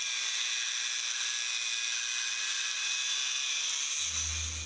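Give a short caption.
Angle grinder with an abrasive cut-off disc cutting through a rusty steel rod held in a vise.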